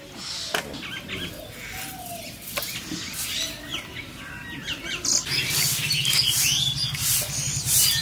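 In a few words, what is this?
birds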